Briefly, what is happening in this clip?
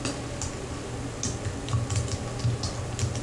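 Computer keyboard typing.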